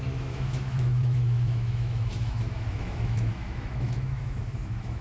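A steady low engine hum, swelling briefly about a second in.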